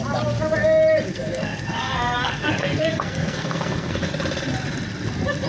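A few brief, indistinct vocal sounds over a steady low background.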